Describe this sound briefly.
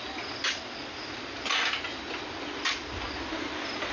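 A steel shovel digging into a sand pile and throwing sand up into a dump truck, loading it by hand.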